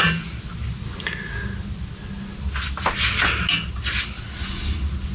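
Light metal clicks and taps as a fan hub is worked onto a generator shaft over its Woodruff key, with a cluster of clicks about three seconds in. A steady low hum runs underneath.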